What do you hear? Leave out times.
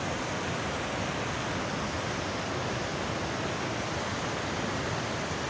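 Steady rush of the Kunhar River in spate, muddy floodwater pouring fast over boulders.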